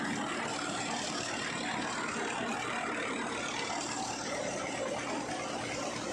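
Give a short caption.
A tractor engine running steadily, driving a thresher while crop is fed through it.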